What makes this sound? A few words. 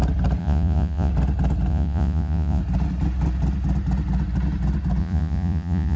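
motorcycle exhaust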